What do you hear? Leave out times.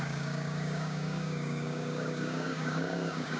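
Sport side-by-side UTV engine running under load as it wades through a shallow muddy stream, with water splashing around its wheels. The engine note holds steady and climbs slightly.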